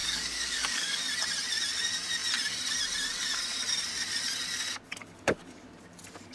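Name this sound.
spice mill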